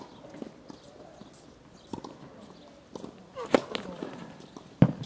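Tennis ball impacts on an outdoor hard court: scattered light pops and taps, with two much louder hits, the first a bit more than halfway through and the second about a second later.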